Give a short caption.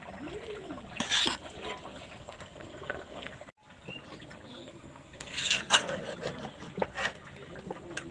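Spatula turning cooked polao rice in a pot.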